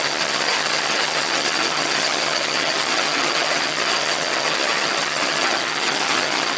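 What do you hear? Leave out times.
Small waterfall cascades spilling over limestone terraces, giving a steady, even rush of water. A thin, steady high-pitched tone sits over the water.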